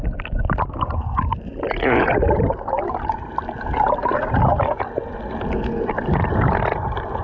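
Splashes as an action camera goes into the sea beside a boat. It is followed by muffled gurgling and swirling water heard through the submerged camera.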